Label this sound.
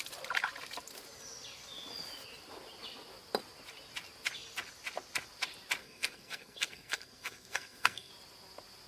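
mortar and pestle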